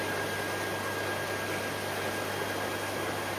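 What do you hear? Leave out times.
Steady low hum with an even hiss and a faint high whine: the running equipment of an aquarium fish shop (tank air pumps, filters and cooling).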